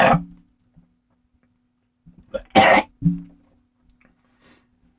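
A man coughs twice: short, harsh bursts about three seconds apart, each trailing into a brief low voiced sound.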